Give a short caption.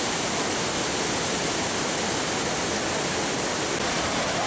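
Waterfall in full monsoon flood.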